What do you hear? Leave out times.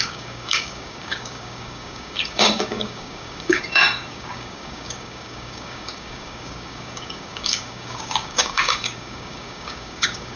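Boiled blue crab shell being broken and picked apart with a metal spoon and fork, with close-up chewing in between: a scattered run of sharp cracks and clicks.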